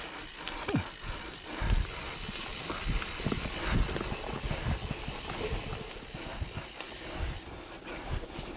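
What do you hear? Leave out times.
Factor gravel bike riding a dirt forest singletrack: tyres rolling over dirt and leaves, with frequent irregular knocks and rattles as the bike jolts over roots and stones.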